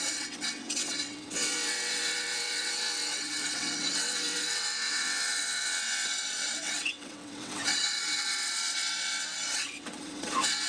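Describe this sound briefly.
Wet tile saw's diamond blade grinding through a glass bottle, the motor running steadily under a harsh, high grinding noise.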